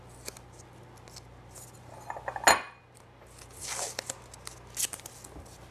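Blue painter's tape being pulled off the roll and torn into short pieces: several short rasps and crackles with small handling clicks, the sharpest about two and a half seconds in and a longer rasping pull a little after.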